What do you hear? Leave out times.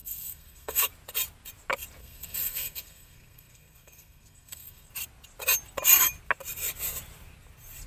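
Cleaver chopping spring onions on a thick round wooden chopping block.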